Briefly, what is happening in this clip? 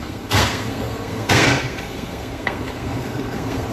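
Five sharp knocks and clunks of tools and parts being handled and set down on a workbench, spread unevenly, the first and third loudest.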